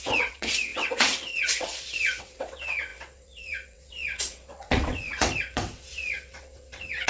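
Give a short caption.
Chickens calling over and over in short, high, falling notes. Several sharp knocks and clatters come from cooking pots being set down on a table.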